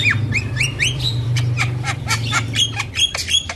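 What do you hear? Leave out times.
Male Javan myna (jalak kebo) singing a fast, unbroken stream of short, sharp calls and whistles.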